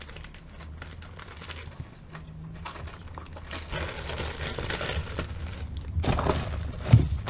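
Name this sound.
plastic packaging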